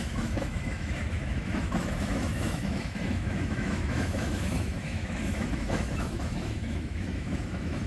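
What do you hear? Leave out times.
Freight train of covered hoppers and tank cars rolling past, wheels rumbling and clicking on the rails, with brief high-pitched wheel squeals coming and going several times.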